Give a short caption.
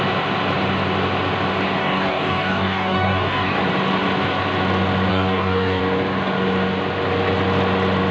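Rice combine harvester engine running loud and steady, heard from the operator's seat.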